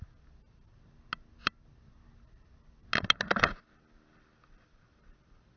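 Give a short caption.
Clattering knocks and scrapes of handling noise in two bursts.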